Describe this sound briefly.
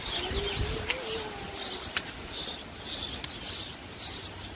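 Birds calling.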